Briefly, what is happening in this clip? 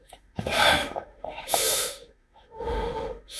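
Close-up sounds of a person eating instant ramen noodles: several short slurps.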